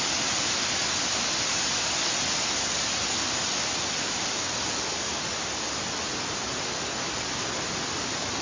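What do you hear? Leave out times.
Steady, even rush of heavy rain and fast-flowing muddy runoff water.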